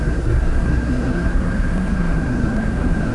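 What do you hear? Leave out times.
Car engine and tyre-road rumble heard from inside the cabin while cruising at motorway speed, the engine note climbing slowly.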